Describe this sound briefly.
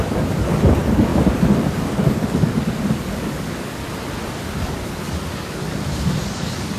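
Steady rush of whitewater rapids.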